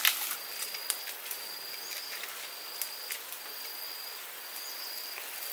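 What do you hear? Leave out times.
Wood and bamboo fire crackling.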